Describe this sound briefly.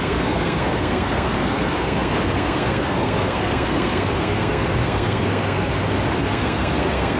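Fast brown floodwater of a flash-flooded creek rushing and churning in a steady roar.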